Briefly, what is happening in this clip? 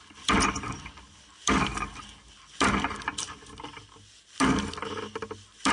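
Axe chopping into a dead tree's log.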